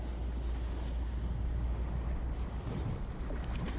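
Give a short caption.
Small waves washing onto a sandy beach.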